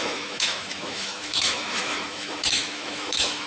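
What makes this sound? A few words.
ratchet wrench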